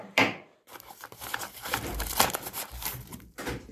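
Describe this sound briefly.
A cardboard parcel box being opened by hand, with scattered scrapes, knocks and tearing of its tape and flaps.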